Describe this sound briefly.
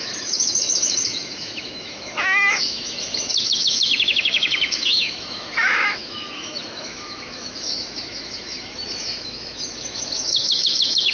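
Songbirds singing in woodland.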